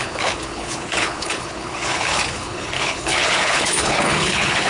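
Scattered light clicks and knocks, with a louder stretch of rustling and handling noise from about three seconds in.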